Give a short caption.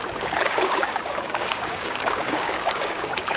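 Kayak paddling: the paddle blade dips and splashes, and water trickles and laps along the hull, stroke after stroke.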